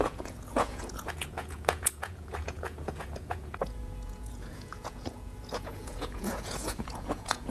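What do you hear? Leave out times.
Close-miked biting and chewing of grilled okra pulled off a bamboo skewer: a steady string of sharp bite and chew clicks. Some of the okra is tougher than the soft, slimy texture it should have; the eater finds one skewer too old.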